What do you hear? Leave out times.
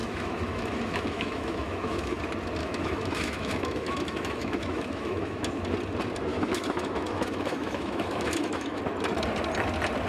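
Narrow-gauge open passenger wagons rolling along the track: a steady rumble of wheels on rails, thick with rattling and clicking from the wooden cars and couplings.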